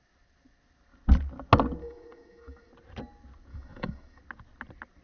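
Mountain bike knocking and rattling over a rough dirt trail, heard through a bike-mounted action camera: two sharp knocks close together about a second in, then scattered lighter clicks and knocks over a steady hum.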